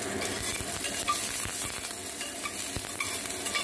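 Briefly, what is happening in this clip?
Ginger and shallots hissing in a hot clay pot, with a metal spatula scraping and clicking against the pot now and then.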